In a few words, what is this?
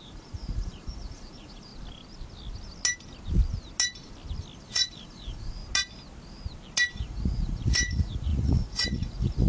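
hammer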